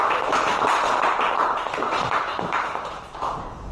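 Applause from a small group of people clapping, dying away over about three seconds.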